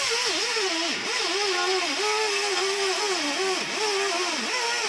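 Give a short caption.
Pneumatic air saw cutting sheet steel.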